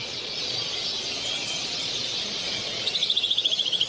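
Many caged canaries and finches singing at once, a dense high twittering chorus. Near the end one bird gives a fast trill that falls slightly in pitch.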